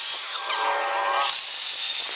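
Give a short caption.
Angle grinder with a cutting disc cutting through thick steel plate.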